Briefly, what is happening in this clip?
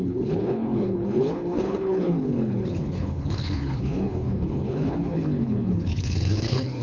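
A car engine revved up and down again and again, about five blips, the pitch climbing and falling back each time.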